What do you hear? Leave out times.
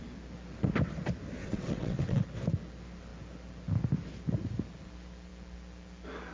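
Several sharp knocks and dull thuds with some rustling, the sounds of a person walking over to a wooden chair and sitting down in it, all over a steady low electrical hum.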